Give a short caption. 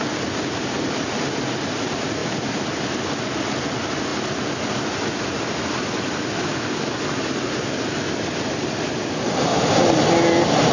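Steady rush of a mountain waterfall.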